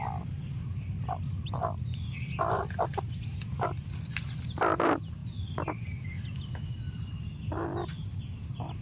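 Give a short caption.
Newly hatched chicks peeping: many short, high cheeps all through.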